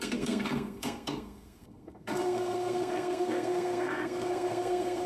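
A chrome socket clinks several times against the steel jaws of a lathe chuck, sharp metallic taps with a little ring. After a short pause a metal lathe is running with a steady hum.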